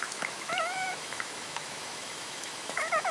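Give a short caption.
Italian Greyhound puppies about a week and a half old squeaking and whining: a few short high squeaks.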